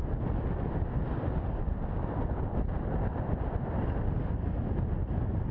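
Alpine coaster sled rolling fast down its steel rail track: a steady rumble of the wheels on the rails mixed with wind buffeting the camera's microphone.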